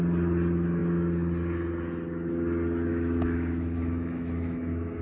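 A steady low hum with several held tones from a running machine.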